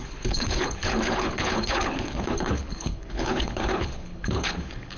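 Cavalier King Charles spaniel puppies scuffling and wrestling over plush toys: a busy run of rustles, small clicks and knocks.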